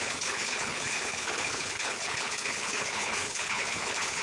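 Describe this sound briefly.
Heavy hail falling: a dense, steady clatter of countless hailstones striking the gravel ground and the sheds' metal door and roof.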